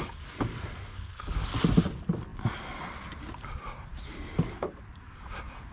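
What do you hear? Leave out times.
Metal microwave oven being wrestled and slid into place: scraping and clunking.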